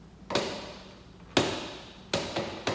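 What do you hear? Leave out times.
A series of sharp knocks, about ten, irregularly spaced and some in quick pairs, each trailing off in room echo.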